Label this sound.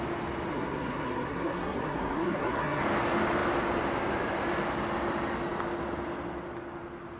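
traffic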